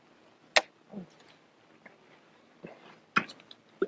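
A few faint, sharp clicks and taps spaced out irregularly, the loudest about a second in and about three and a half seconds in: fishing reel and tackle being handled after a cast.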